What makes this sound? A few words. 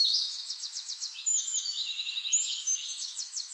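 bird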